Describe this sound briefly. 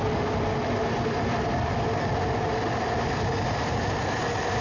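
E956 ALFA-X Shinkansen test train rolling along a station platform track: a steady rumble of wheels and running gear with a motor whine that slowly rises in pitch.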